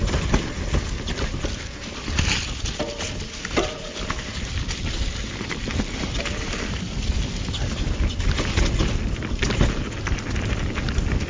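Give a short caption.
Wind rushing over the microphone and tyres rolling over a dirt trail while a mountain bike is ridden downhill, with scattered knocks and rattles over bumps.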